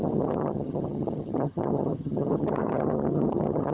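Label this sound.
wind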